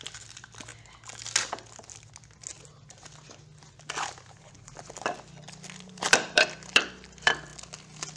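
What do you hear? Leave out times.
Plastic packaging crinkling and rustling as wooden chair legs are unwrapped.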